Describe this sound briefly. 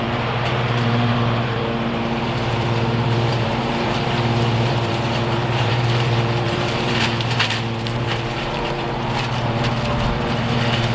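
Toro TimeCutter zero-turn mower running steadily under load while mowing and bagging fallen leaves.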